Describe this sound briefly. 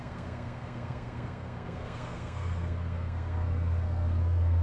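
Arno Ultra Silence Force 40 cm table fan running, its airflow blowing on the microphone as a low rumble.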